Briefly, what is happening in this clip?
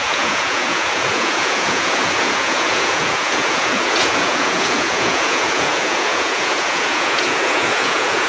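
Steady rushing of a fast river running over rocks in rapids.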